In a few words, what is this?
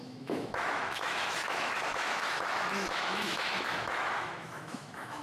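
table tennis ball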